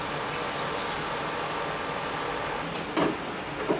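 Onion-tomato masala sizzling steadily in a frying pan as boiled chickpeas are tipped in, followed by two short knocks near the end, likely a wooden spatula hitting the pan.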